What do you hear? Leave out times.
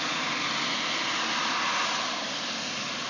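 AV-8B Harrier II jet hovering, its Rolls-Royce Pegasus vectored-thrust turbofan giving a loud, steady jet roar.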